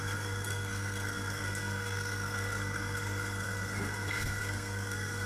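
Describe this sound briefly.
Vacuum pump of an AC compressor test bench running steadily with a strong low hum, pulling a vacuum on the connected AC compressor for a leak test.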